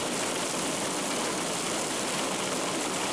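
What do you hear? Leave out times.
Steady rushing noise of storm wind and rain.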